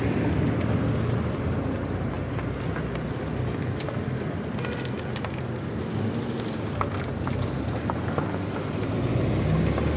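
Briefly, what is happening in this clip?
A motor vehicle's engine running with a steady hiss of road noise.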